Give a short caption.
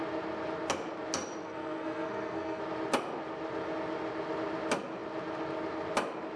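Monarch engine lathe running, with a steady geared whine of several tones, while the tool turns down a welded-up sealing surface on a tractor drive-axle universal joint.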